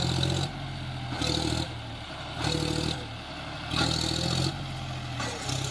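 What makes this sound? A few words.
tractor engine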